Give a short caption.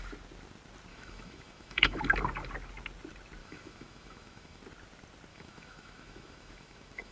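Moving water heard through a submerged GoPro's waterproof housing: muffled and low throughout.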